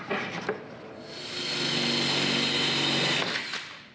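Cordless drill drilling a rivet hole through the solar panel's metal frame to fix a hinge. It swells up about a second in, runs steadily, and stops about three and a half seconds in, after a few light knocks from handling.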